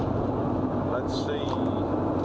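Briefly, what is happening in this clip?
Steady rush of wind and road noise inside a moving car's cabin with the windows closed, over a constant low engine drone.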